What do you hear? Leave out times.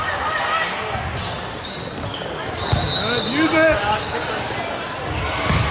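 Chatter echoing in a large gym during a volleyball rally, with the thuds of the ball being hit and shoes squeaking on the court.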